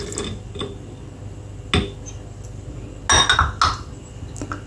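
A few light clinks and knocks of a small ceramic bowl handled and set down on a wooden cutting board beside a steel pot. There are faint ticks at first, one click about two seconds in, and a short cluster of knocks a little past three seconds in, which is the loudest part.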